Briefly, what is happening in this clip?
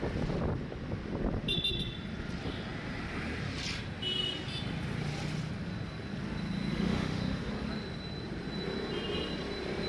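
Busy road traffic with vehicle horns honking again and again in short toots, over a steady rumble of engines and road noise.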